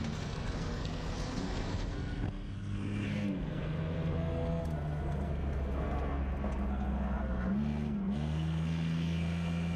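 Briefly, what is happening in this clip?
Six-cylinder enduro race car engine heard from inside the cabin, running hard under racing load, its revs rising and falling through corners and straights.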